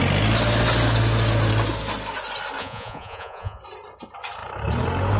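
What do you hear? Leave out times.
Kubota MU4501 tractor's four-cylinder diesel engine running steadily while pulling a cultivator through the soil.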